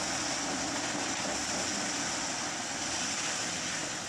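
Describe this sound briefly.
A Jeep Wrangler crawling slowly over rocks, its engine running at low revs, under a steady high hiss.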